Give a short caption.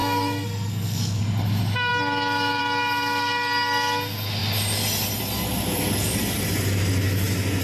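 Diesel locomotive horn sounding two long blasts.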